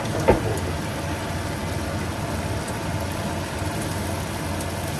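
Egg omelette sizzling in a frying pan over a steady low hum, with two sharp clacks of a utensil against the pan just after the start.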